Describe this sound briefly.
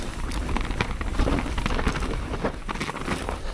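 Mountain bike descending a rough dirt forest trail: tyres rolling over the ground with a steady rumble, the bike rattling and clicking over roots and bumps.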